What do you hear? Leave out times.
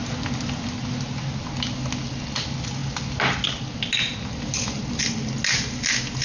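An egg frying in hot oil in a nonstick pan.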